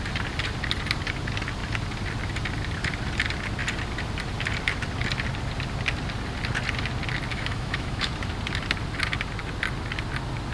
Eckernförder Str., Kiel, Deutschland - Flags in the wind
Flags on poles in the wind at night on a street, distant humming noise of traffic. Binaural recording, Zoom F4 recorder, Soundman OKM II Klassik microphone